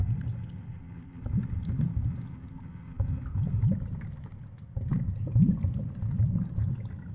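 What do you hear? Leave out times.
Underwater water noise.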